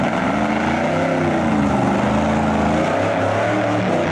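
Supercharged LS V8 (LQ4 with an LSA blower) of a big tractor-tired mud Jeep, revving up and down in long swells.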